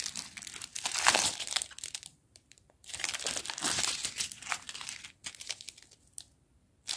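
Small clear plastic bags of diamond painting drills crinkling as they are handled, in irregular bursts with two short pauses.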